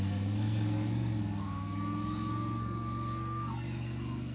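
A heavy truck engine running loud and steady. A thin high whine comes in about one and a half seconds in and stops about two seconds later.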